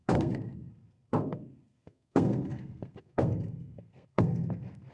Vent Crawling
A simulation of the noise someone might make crawling through a vent.
-ME Studios
Action, Clang, Crawl, Metal, Steps, Vent